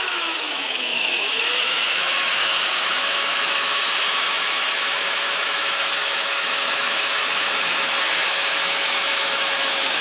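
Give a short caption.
Angle grinder with a cut-off wheel parting titanium bar that spins in a lathe.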